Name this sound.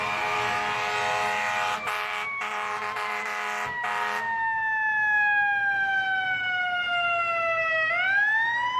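fire truck siren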